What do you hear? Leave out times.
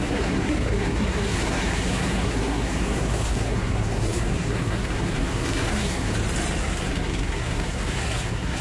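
Heavy diesel engine running steadily close by, over general road traffic noise.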